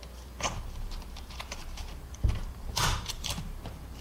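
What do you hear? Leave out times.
Translucent hole-punched cash envelopes rustling and clicking as they are handled and fitted onto a zip binder's metal rings.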